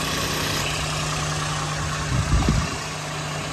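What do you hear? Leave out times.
Steady low mechanical hum of a running motor.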